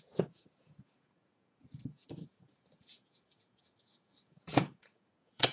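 Baseball trading cards being flipped through by hand: a run of short papery swishes and light card clicks, with two sharper clicks near the end.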